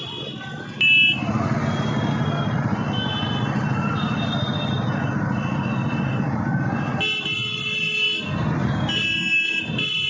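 A procession of motorcycles riding past with engines running, the sound jumping louder about half a second in. Horns sound on and off throughout and most strongly near the end.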